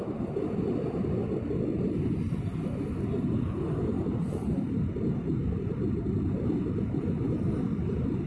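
Steady low rumble of sea surf and wind at the shoreline, a dense noise with no distinct events after a brief cut-out at the very start.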